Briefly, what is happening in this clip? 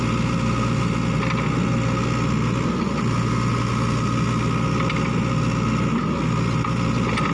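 Sany SY55C mini excavator's diesel engine running steadily at working speed, a constant low hum, with faint clicks now and then as the machine digs.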